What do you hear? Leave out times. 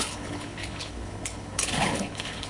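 Metal ladle stirring mussels in coconut-milk gravy in a metal wok: the shells clatter against the wok and ladle in several short bursts.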